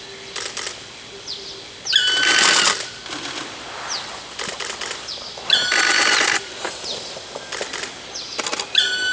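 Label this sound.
woodpecker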